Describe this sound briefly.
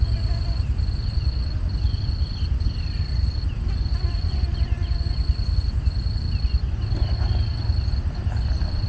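Insects calling: a steady, high-pitched cricket-like trill broken by regular brief gaps.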